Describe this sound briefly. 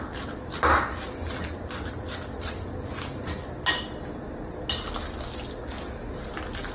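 Wooden spoon stirring a pork and shrimp filling in a glass mixing bowl, knocking against the glass now and then.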